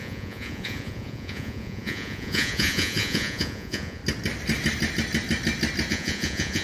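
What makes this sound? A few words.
engine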